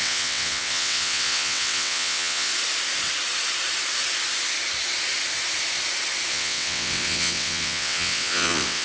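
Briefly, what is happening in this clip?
Steam locomotive, Southern Railway Schools class 4-4-0 No.925 'Cheltenham', with steam hissing steadily while it stands.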